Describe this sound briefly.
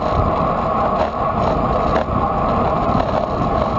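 Road bicycle rolling at race speed: a steady rush of wind over the microphone mixed with tyre noise on asphalt.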